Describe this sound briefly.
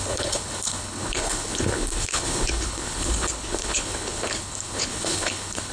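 A person chewing a mouthful of soft chocolate cake with cream, with short mouth clicks scattered through the chewing.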